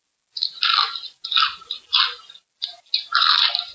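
Close-miked crunching and chewing of crisp food, coming in a string of short crunchy bites that start about half a second in, with the longest and loudest crunch near the end.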